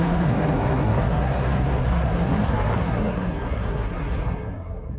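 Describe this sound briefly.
Steady machinery rumble with a hiss over it.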